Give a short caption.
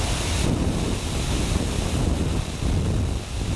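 Loud wind roar buffeting a skydiving camera's microphone: air rushing past outside the jump plane and in freefall.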